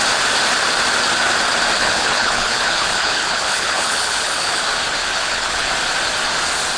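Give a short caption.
Pressure-washer foam cannon spraying thick soap foam onto a truck's body panels and wheel: a steady, unbroken hiss.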